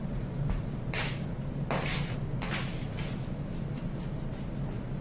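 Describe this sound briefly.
Hands kneading a lump of rice-flour and white-glue cold porcelain clay against a stainless steel bowl: about six short scuffing, rubbing sounds at irregular intervals over a low steady hum.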